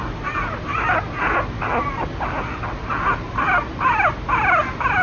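Three-week-old puppy whimpering: a run of short, high cries, about two a second, each sliding down in pitch. The crying is taken by the owner to be from the chilly air-conditioned room.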